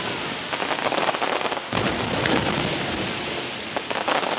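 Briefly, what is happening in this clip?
Aerial firework shells bursting in quick succession, a dense, continuous barrage of bangs that starts suddenly.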